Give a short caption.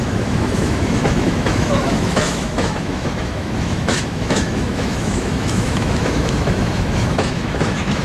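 Freight train cars, boxcars and covered hoppers, rolling past.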